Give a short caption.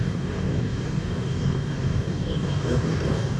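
Four-wheel-drive vehicle's engine running with a steady low rumble.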